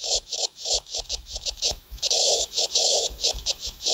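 Stylus writing on a tablet screen: a quick run of short, faint scratching strokes as a line of handwriting goes on.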